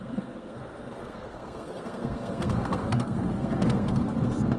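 Ride-on miniature steam train rolling along its narrow-gauge track: a low, noisy rumble that grows louder about two seconds in, with a few sharp clicks.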